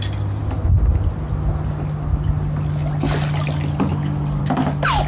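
Water trickling and dribbling from a plastic toy scoop lifted out of a toy water table, with a dull knock about a second in.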